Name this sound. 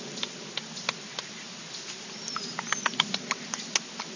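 leaf litter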